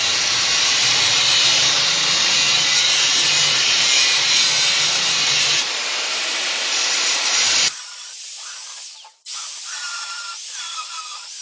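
Angle grinder grinding out tack welds on a steel roller end, a steady, loud grinding noise. About two-thirds of the way through it drops abruptly to a quieter, thinner hiss.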